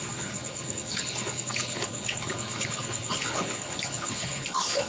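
Eating sounds of mango slices: small wet chewing and lip-smacking clicks with light taps of a metal fork, and about five seconds in one louder scrape of the fork against the plate.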